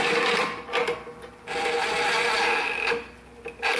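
Cordless DeWalt driver running in three short runs with brief pauses between, spinning down the clamp-band nuts on a truck's spring-brake (park brake) chamber to bring them up evenly.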